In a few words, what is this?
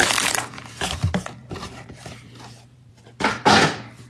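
card pack wrapper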